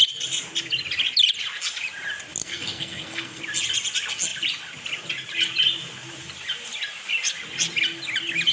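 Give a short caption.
A group of budgerigars chattering, with a dense run of quick chirps, warbles and squawks throughout.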